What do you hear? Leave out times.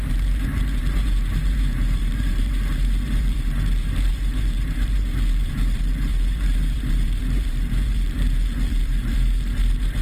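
A RIB powerboat's engine running steadily at speed, heard with heavy wind rush and spray on the microphone.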